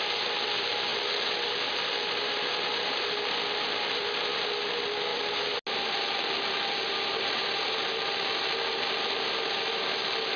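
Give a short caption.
A running corrugated cardboard production line (corrugator).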